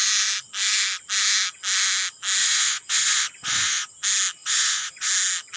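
A young male blue-crowned hanging parrot (serindit) held in the hand giving a rapid run of about ten harsh screeches, evenly spaced at about one and a half a second, while it bites the handler's finger.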